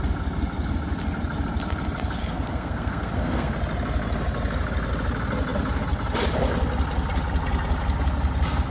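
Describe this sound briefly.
Old farm tractor engine running steadily with a low rumble, with a few sharp clicks over it.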